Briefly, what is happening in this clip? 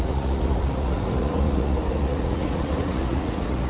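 Fifth-generation Peak Tram funicular tramcars running on the track: a steady rumble of the car rolling on the rails and the haul cable running over its track pulleys.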